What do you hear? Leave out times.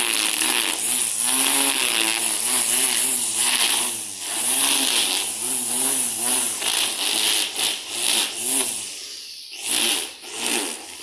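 Corded electric string trimmer running, its motor whine wavering in pitch as the line cuts grass.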